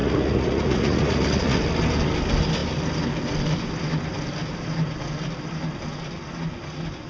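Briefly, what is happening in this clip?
Homemade pedal/electric boat under way: its drive whirs steadily over water rushing past the hulls. The sound starts suddenly.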